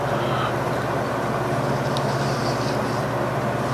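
Steady low mechanical hum of shop machinery running. A single light click comes about two seconds in, and sheets of paper rustle faintly as the drawings are handled.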